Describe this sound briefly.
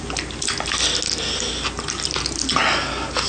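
Close-up chewing and mouth sounds of eating spicy stir-fried octopus.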